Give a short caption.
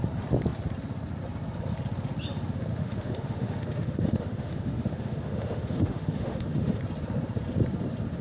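Motorcycle engine running at low speed, heard from on board, on a rough dirt track, with scattered knocks and rattles from bumps.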